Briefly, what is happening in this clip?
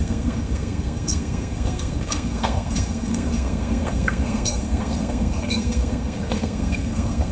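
Pembroke Welsh Corgi puppies eating dry kibble from bowls: irregular crunching and small clicks of kibble against the bowl, over a low steady hum.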